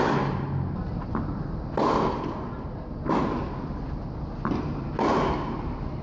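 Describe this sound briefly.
Tennis rally on an indoor hard court.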